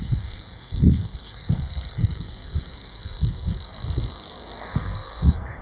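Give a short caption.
Savi's warbler (Locustella luscinioides) singing.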